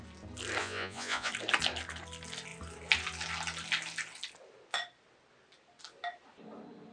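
A spatula stirring and mashing egg salad (chopped boiled egg, mayonnaise and relish) in a glass bowl: wet squishing and scraping strokes for about four seconds, then a few light taps.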